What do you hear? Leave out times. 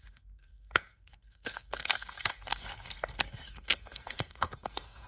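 Paper soap wrappers being torn open and unfolded by hand, crinkling and rustling in busy bursts.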